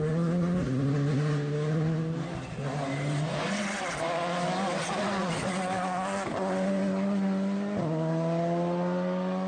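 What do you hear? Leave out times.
Rally cars accelerating hard through the gears: the engine note climbs in each gear and drops sharply at each of several quick upshifts, at full throttle on a special stage.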